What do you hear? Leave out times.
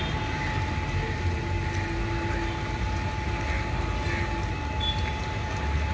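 Diesel multiple unit train's engine idling steadily while it stands still, a low rumble with a steady hum over it.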